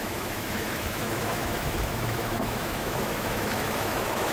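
Steady rush of wind and breaking sea around a small sailboat under sail in choppy open-ocean waves.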